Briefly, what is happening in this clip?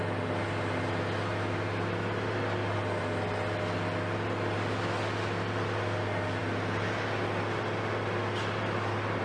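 Diesel engine of a KMC 520 BTV high-reach demolition excavator running steadily, a loud low drone whose pitch does not change.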